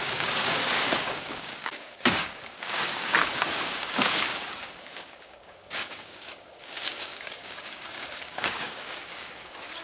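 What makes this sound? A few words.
knife chopping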